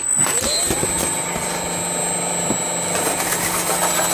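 Electric paper shredder switched on with a click, its motor rising in pitch as it spins up over about a second, then running steadily with a high whine.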